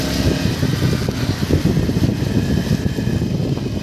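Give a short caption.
Motorcycle engine running while riding, with wind buffeting the microphone.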